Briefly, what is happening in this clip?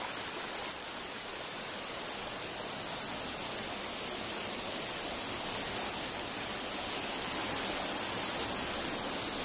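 Shallow mountain stream rushing over rocks: a loud, steady rush of water.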